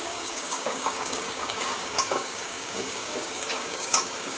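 Onions and red chillies frying in hot oil in a kadhai: a faint steady sizzle with a few sharp crackling pops scattered through.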